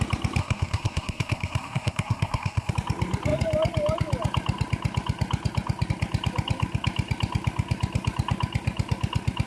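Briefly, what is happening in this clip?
Small engine of a water pump chugging at a rapid, even beat as it drains the pond.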